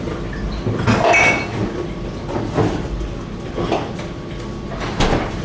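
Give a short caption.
Scattered clinks and knocks of dishes and kitchen utensils.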